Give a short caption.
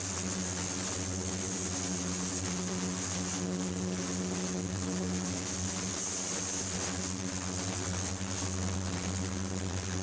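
Ultrasonic tank running, its water agitated: a steady hum made of a stack of low tones.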